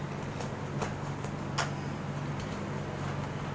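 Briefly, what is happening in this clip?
A kitchen knife cutting firm dheu (monkey fruit) on a plastic chopping board: a few scattered sharp clicks as the blade goes through the hard fruit and meets the board, over a steady low hum.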